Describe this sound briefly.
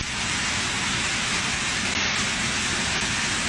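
Muddy floodwater rushing down a street in a heavy rain and hailstorm, making a steady, loud roar of water.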